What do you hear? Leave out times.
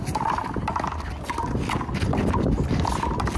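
Handball rally: a rubber ball slapping off players' hands and the wall in quick irregular knocks, with short squeaks in between.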